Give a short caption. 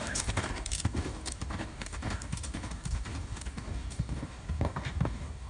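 Hoofbeats of a horse cantering on a sand arena, a rhythmic series of dull thuds.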